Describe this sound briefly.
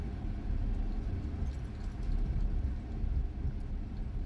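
Steady low rumble of a vehicle driving along a sand beach, heard from inside the cab: engine and tyre noise at a constant pace.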